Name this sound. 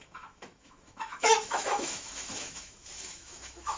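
chicken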